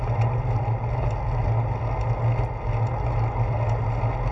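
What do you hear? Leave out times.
Wind and road rumble picked up by a handlebar-mounted GoPro Hero 4 on a moving bicycle.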